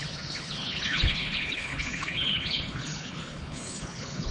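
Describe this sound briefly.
Several birds singing and calling at once: overlapping chirps, trills and quick runs of repeated notes, over a low steady background rumble.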